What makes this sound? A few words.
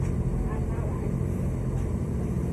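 machinery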